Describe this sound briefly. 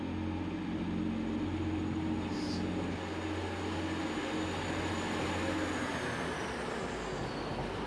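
TransPennine Express passenger train running past along a station platform.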